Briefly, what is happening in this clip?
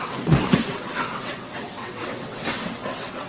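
Two dogs play-wrestling: heavy, irregular panting and breathing with scuffling on a rug.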